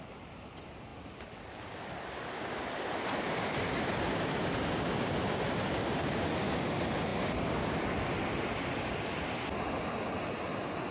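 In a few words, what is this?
ocean waves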